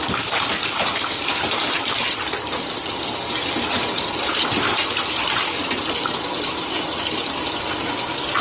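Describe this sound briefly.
Bathtub tap running into shallow water, with a kitten's paws slapping and splashing in it at irregular moments.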